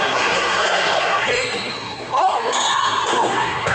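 Volleyball impacts ringing through a gymnasium over a crowd of overlapping voices: a sharp smack about two and a third seconds in, then two more, a second and a half-second later.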